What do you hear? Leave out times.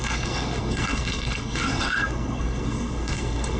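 Steak knife sawing through a T-bone steak and clinking against the plate beneath.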